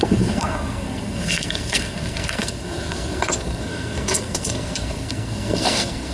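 Irregular sharp crackles and clicks from kindling being lit with a small burning stick, with the wood being handled, over a low steady background.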